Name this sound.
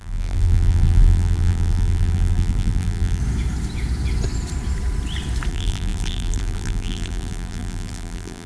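rumble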